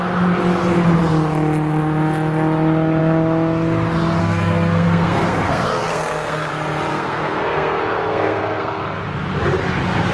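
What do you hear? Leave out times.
Several cars driving past one after another through a racetrack corner, their engines running hard. Each engine note jumps and slides in pitch as the car comes by.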